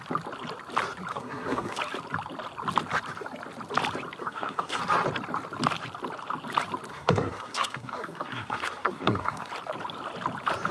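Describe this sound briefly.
Small waves lapping and slapping against the hull of a plastic kayak, a steady run of many small splashes close to the microphone.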